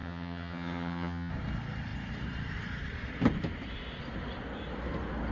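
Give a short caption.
Road traffic passing on a highway, a steady low rumble and hiss.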